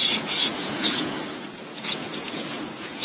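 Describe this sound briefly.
Soft scratchy rubbing of a tapestry needle and yarn being drawn through crocheted stitches as fingers handle the small crocheted toy.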